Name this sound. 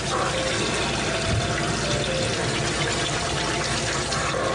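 running tap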